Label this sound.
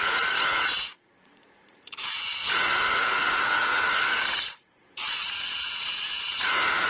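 rotary hammer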